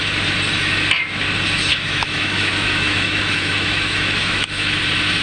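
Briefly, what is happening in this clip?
Tractor engine running steadily while a stone picker's raised hopper tips out its load of rocks, with a continuous mechanical clatter.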